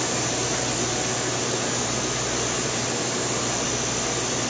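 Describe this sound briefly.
Metal pans and utensils clinking and clanking now and then on a commercial gas range, a few sharp knocks at a time, over a steady low hum of kitchen ventilation.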